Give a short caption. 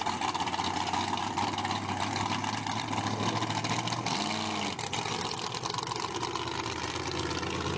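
Lifted mud truck engines running loud.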